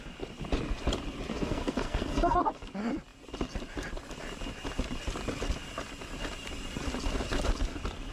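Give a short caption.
Mountain bike rattling down a rocky trail: tyres knocking and rolling over rock and dirt, with the chain and suspension clattering in irregular bursts and wind rumbling on the helmet-mounted microphone.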